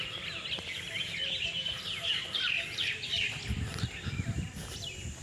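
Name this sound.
bird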